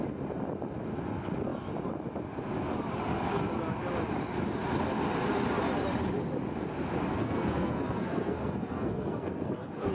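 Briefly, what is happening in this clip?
Diesel engines of KrAZ six-wheel army trucks running as a convoy drives by at low speed, towing artillery pieces, with tyre and road noise.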